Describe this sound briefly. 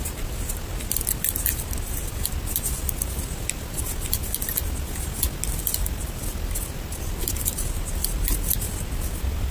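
Thin metal double-pointed knitting needles clicking against each other as stitches are knitted, in faint, irregular clicks.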